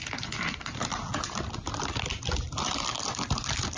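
Foil blind-bag wrapper crinkling as it is handled: a dense, irregular run of crackles.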